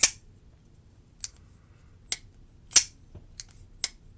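WE Knife High Fin folding knife being flipped open and snapped shut in the hand, a series of about seven sharp metallic clicks as the blade swings and locks. Two snaps, about a quarter second in and about three seconds in, are louder than the rest.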